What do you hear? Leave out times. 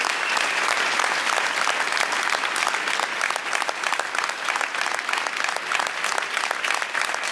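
A crowd applauding: dense, steady clapping from many hands that carries on throughout.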